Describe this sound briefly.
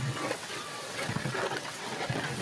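Long-handled metal ladle stirring and scraping through thick mutton masala in a large metal pot, with a steady hiss underneath and repeated short scrapes and knocks.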